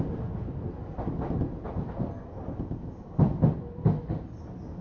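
Odakyu 1000 series electric train car (motor car DEHA 1445) running on the line: a steady rumble of wheels on track that eases down in level, with a few clacks over rail joints about three and a half and four seconds in.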